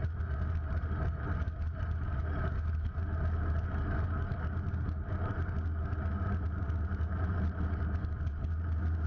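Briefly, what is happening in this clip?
Wind and road rumble on a bicycle-mounted GoPro while riding: a loud, steady, deep rumble with no break.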